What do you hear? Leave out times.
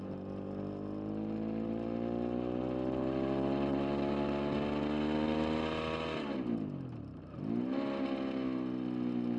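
Sport motorcycle engine at high revs, heard close from the bike itself.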